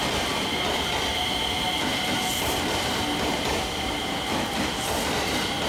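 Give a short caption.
JR West 225 series electric train accelerating away, its Hitachi IGBT inverter whining in rising tones over steady high notes, with wheels clacking over rail joints and points.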